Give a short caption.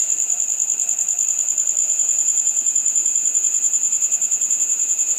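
Crickets chirping continuously: a steady, high-pitched, rapidly pulsing trill.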